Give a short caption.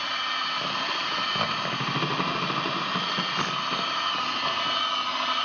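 Electric hand mixer running at a steady speed, its beaters whipping cream in a bowl, with a few light clicks.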